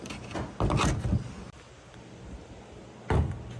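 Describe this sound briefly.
Stone blocks being set down on wooden slope boards: a handful of separate knocks.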